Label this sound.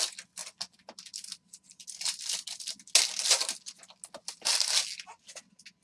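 card pack wrapper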